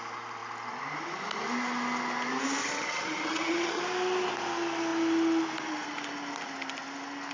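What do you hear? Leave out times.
A Freightliner M2 garbage truck's diesel engine idling and revving up and back down a few times.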